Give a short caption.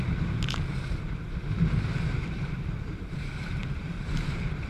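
Laser dinghy planing through chop: wind buffeting the microphone over the rush of water and spray along the hull, with a handful of sharp slaps as the hull hits waves.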